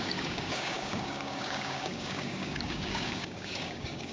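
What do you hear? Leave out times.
Water trickling and splashing along a kayak's hull as it moves, with a faint steady hum underneath.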